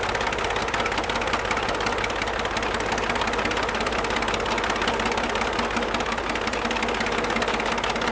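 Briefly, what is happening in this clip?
Caterpillar Diesel Thirty-Five crawler tractor's diesel engine running steadily under load while pulling a multi-furrow plough.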